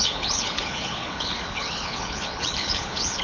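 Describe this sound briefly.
Small birds chirping over and over, with a steady low background noise.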